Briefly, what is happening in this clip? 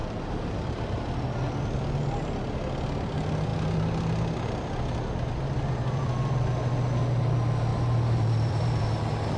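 Column of tracked armoured vehicles (an infantry fighting vehicle and main battle tanks) driving past: a steady heavy diesel engine drone with track noise that grows louder as they approach, and a faint high whine slowly falling in pitch.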